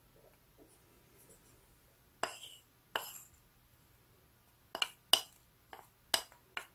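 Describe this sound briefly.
Wooden spoon tapping and scraping against a small ceramic bowl while chopped chives are pushed off onto the plate: a scattered series of short, light clinks and taps.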